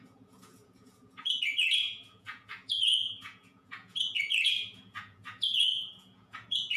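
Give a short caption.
Caged blue-winged leafbird calling.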